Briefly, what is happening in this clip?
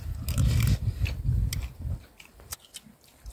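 Close-up chewing and crunching of meat on the bone.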